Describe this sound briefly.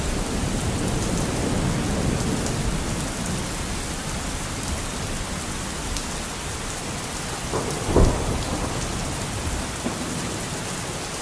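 Rain and thunderstorm ambience.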